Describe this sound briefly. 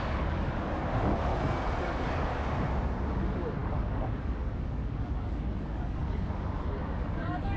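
Busy street ambience: steady road-traffic noise from passing cars and buses, mixed with the chatter of passersby walking close by.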